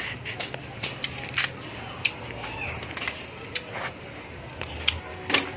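A small kitchen knife cutting slices from a firm green mango: an irregular string of short, crisp cuts and scrapes.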